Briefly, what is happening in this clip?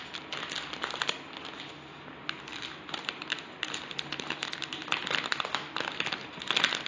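Plastic wrapper of a sanitary napkin packet crinkling as it is handled and turned over.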